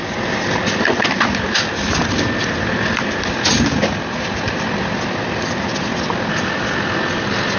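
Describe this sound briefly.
Steady background noise.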